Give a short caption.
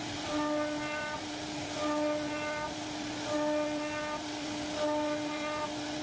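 CNC router spindle whining at a steady pitch while its carving bit cuts into a wooden door panel, over a hiss of cutting noise.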